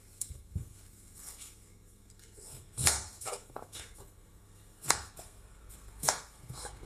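A kitchen knife cutting peeled potatoes into chunks on a plastic cutting board: a handful of sharp knocks a second or two apart as the blade goes through and strikes the board, the loudest about 3, 5 and 6 seconds in, with quieter handling sounds between.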